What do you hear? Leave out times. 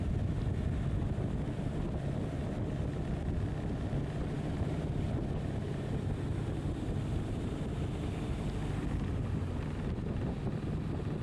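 Motorbike engine driving a vỏ lãi long-tail boat, running steadily at speed, with rushing water and wind on the microphone.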